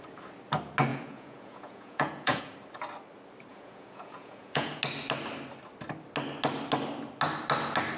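Wooden mallet tapping a scrap wooden spacer to drive the spacers down to the bottom of the spindle groove in a glued-up frame. About fifteen sharp taps: two pairs at first, then quicker runs of taps in the second half.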